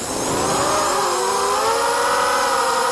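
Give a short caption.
Brushless motors (DYS BE1806 2300kv) spinning HQ 4045 bullnose propellers on a small 4S FPV racing quadcopter, whining with a pitch that rises and falls with the throttle.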